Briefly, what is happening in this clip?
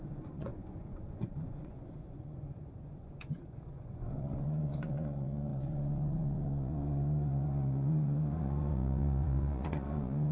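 Fiat 126p's air-cooled two-cylinder engine heard from inside the cabin.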